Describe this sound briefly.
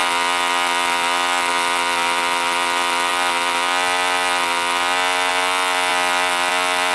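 1945 Rocket Victor .45 two-stroke spark-ignition model engine running steadily at about 5,000 to 5,500 rpm on a 13x6 wooden propeller.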